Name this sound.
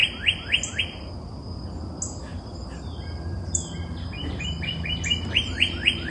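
bird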